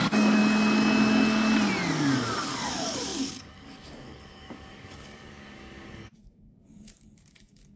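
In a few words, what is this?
spindle sander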